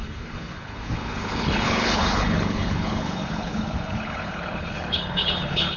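A vehicle passing on the road, its noise swelling and fading about one and a half seconds in, over a steady low rumble.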